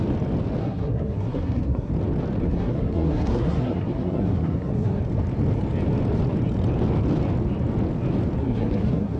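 Propeller aircraft's radial piston engine running steadily at close range, a dense, continuous low rumble.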